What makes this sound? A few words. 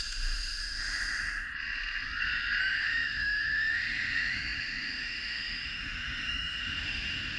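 zip line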